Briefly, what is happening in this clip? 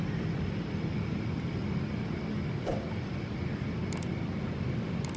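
Pakistan Railways GEU-40 diesel-electric locomotive running as it slowly approaches, a steady low rumble.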